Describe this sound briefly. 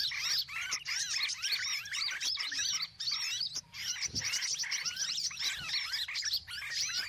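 Dense, unbroken chorus of many small birds' chirps, whistles and fast trills at a steady high level: a bird-luring call recording (suara pikat) meant to draw birds of all kinds in.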